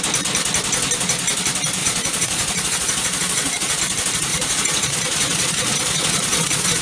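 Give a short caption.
Homemade five-cylinder crankshaft compressed-air engine running steadily on the bench, a rapid even clatter with a strong steady hiss.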